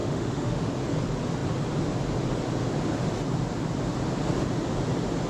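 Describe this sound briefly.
Steady rushing of a flowing river, an even noise that keeps up without a break.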